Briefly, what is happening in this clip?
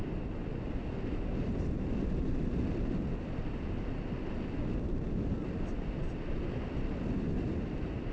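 Steady wind noise from the airflow of a paraglider in flight buffeting the action camera's microphone: a low rumble that swells and eases in gusts.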